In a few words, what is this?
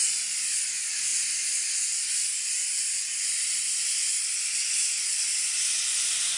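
steam locomotive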